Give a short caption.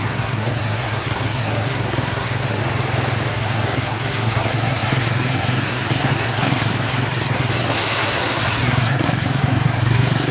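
Small motorcycle engine pulling a tuk-tuk, running steadily through flood water, over a steady wash of water and road noise.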